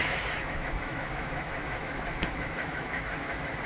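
Steady background hiss with a faint click about two and a half seconds in.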